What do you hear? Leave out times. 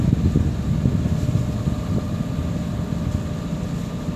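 Wind buffeting the microphone aboard a sailboat under way.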